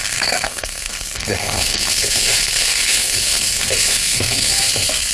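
Cubes of par-boiled beef sizzling as they sear in a hot frying pan with a little oil: a steady frying hiss.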